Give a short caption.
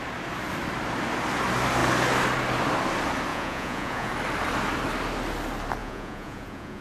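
Road traffic passing by.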